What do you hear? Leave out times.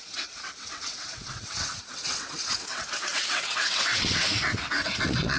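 Bull Terriers panting rapidly and rhythmically after play.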